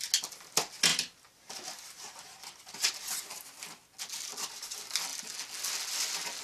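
A cardboard shipping box being opened by hand: a few sharp knocks and scrapes as the flaps are pulled open, then steady rustling and crinkling of the bubble wrap packed inside.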